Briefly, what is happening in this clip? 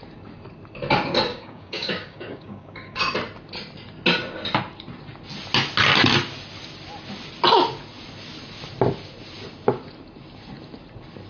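Metal spoon and fork clinking and scraping against a bowl in scattered short knocks.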